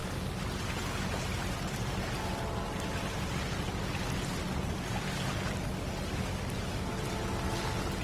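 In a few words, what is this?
tugboat engine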